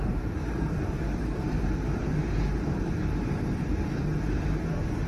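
Electric rack-railway railcar running steadily along the track, a continuous rumble and motor hum heard from inside the driver's cab.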